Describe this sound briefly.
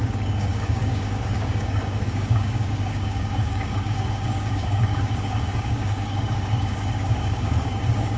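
Bosch front-loading washing machine on a 90 °C drum-cleaning wash, its drum tumbling foamy water that sloshes over a steady motor hum.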